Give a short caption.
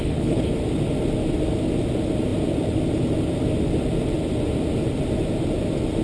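Boeing 747-400's General Electric CF6-80C2 turbofan engines running at taxi power, heard inside the cabin as a steady low rumble.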